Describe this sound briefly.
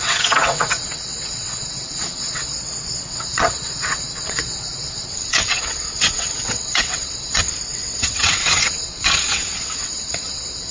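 Steady high-pitched chorus of crickets and other insects, with a series of sharp knocks like chopping or hammering.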